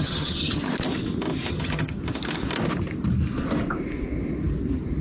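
Spinning rod and reel being handled after a cast: a sharp click about a second in and a few lighter clicks and knocks, faint over a low background rumble.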